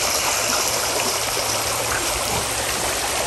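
Creek water running steadily, a faint, even rush with no distinct events.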